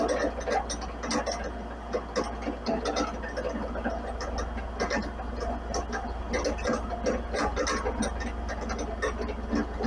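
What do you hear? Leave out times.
Vevor 7x14 mini lathe running while turning a length of rebar, a steady motor hum under frequent irregular clicks and scrapes as the cutting tool meets the hard rebar.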